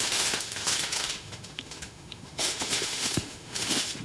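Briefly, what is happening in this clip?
Strips of small zip-top plastic bags holding diamond painting drills crinkling as they are handled, in uneven bursts.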